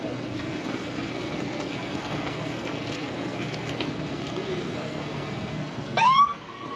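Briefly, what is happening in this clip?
Police boat siren.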